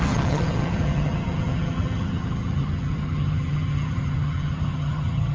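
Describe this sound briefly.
Ventrac compact tractor running steadily under load with its Tough Cut deck mowing overgrown grass.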